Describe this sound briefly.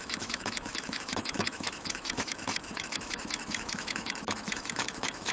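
Willcox & Gibbs hand-cranked chain-stitch sewing machine stitching fabric.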